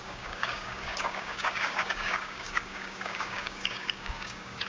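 Two people chewing and smacking their lips while eating chicken and rice by hand: a run of short, irregular clicks, thickest about two seconds in.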